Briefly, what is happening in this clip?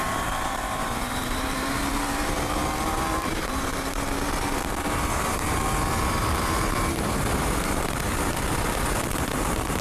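KTM Duke 390's single-cylinder engine under hard acceleration.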